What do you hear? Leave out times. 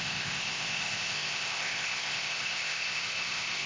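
Machine polisher running steadily on car paint while polishing a test spot.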